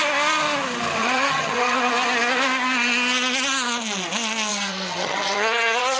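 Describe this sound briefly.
Autocross buggy engines revving high on a dirt track, the pitch climbing and dropping again and again as the cars accelerate, change gear and back off for corners.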